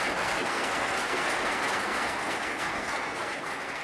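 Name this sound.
crowd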